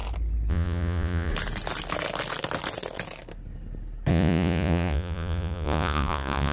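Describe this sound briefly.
Walnut shells cracking and crackling under a slowly rolling car tyre, a dense run of sharp snaps over the car's low rumble.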